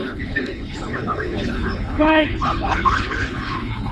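Many children's voices chattering and calling out at once, several overlapping.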